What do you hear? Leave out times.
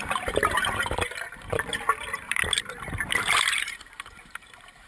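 A scuba diver's breathing heard underwater.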